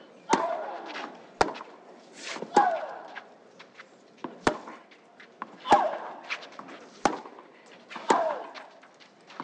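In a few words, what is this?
tennis rally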